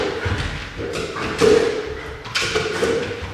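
Irregular thumps and taps, about five or six over a few seconds, as a dog moves about and noses among scent-sample stands on a hard floor.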